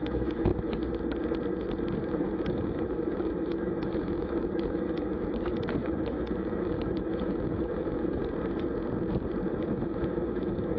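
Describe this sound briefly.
Steady rush of wind buffeting the microphone of a camera on a road bike at about 40 km/h, mixed with tyre and road noise.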